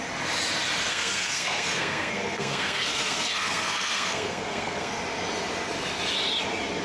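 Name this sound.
ash vacuum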